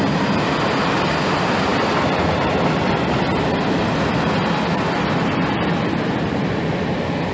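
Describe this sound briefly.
Mixed freight train's wagons, open gondolas, rolling past close at speed: a steady, loud noise of wheels running on the rails.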